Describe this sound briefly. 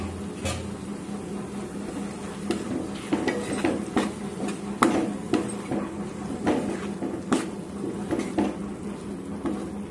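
A spatula stirring chopped tomato and yellow cucumber pieces in a kadai, scraping and tapping irregularly against the pan.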